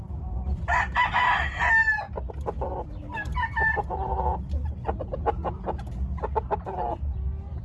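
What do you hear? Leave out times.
Gamecock roosters crowing several times, calls from different birds overlapping in places, with clucking between the crows.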